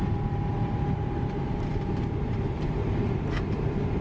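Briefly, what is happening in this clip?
Cabin noise of a Boeing 777-300ER climbing out after takeoff: a steady loud rumble of its GE90 engines and the airflow.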